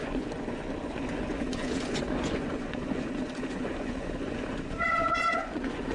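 Mountain bike rolling fast over a dirt trail, with a steady low tyre hum and rumble. A little over four and a half seconds in comes a short, steady high squeal lasting under a second.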